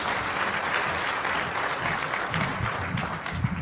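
Audience applauding, the clapping slowly dying away toward the end.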